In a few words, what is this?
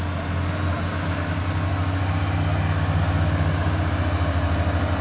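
vehicle engine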